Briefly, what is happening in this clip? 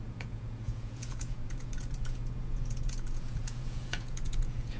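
Typing on a computer keyboard: short keystroke clicks in irregular small bursts, over a low steady hum.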